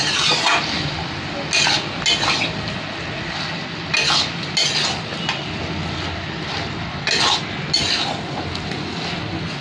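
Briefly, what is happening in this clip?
Metal spatula scraping and stirring a thick pumpkin and prawn curry in a steel kadai, in repeated irregular strokes, over a steady low frying sizzle.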